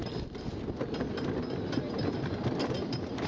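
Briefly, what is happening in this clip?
Cyclone wooden roller coaster's train climbing the chain lift hill: a steady, rapid clatter from the lift chain and the anti-rollback ratchet.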